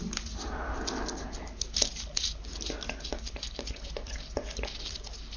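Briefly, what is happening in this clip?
Close-miked handling of small glass flasks and their white plastic caps: a dense, irregular run of sharp clicks, taps and crackles from fingers and nails on the plastic and glass.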